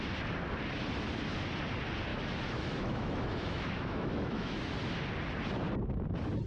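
Freefall wind blasting across a skydiver's camera microphone: a loud, steady rush. The hiss thins briefly twice near the end.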